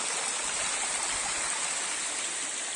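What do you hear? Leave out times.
Mountain river running over rocks and small cascades, a steady rush of water.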